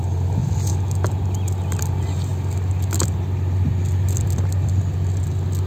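Nylon cast net being handled while fish are picked out of its mesh: scattered light ticks and rustles over a steady low rumble.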